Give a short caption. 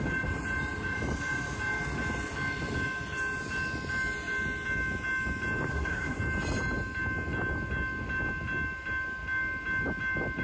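Double-stack container freight train passing over a grade crossing, its wheels rumbling and clacking, while the crossing signal's bell rings steadily.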